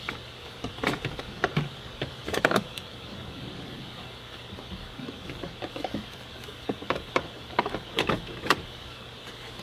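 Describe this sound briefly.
A 2007 Toyota Sienna's plastic sliding-door trim panel being fitted back on by hand. Scattered clusters of sharp clicks and knocks come as the panel is pressed and tapped against the door and its clips snap into place.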